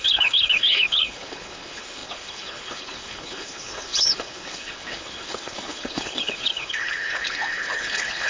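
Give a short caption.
Whooper swan cygnet peeping.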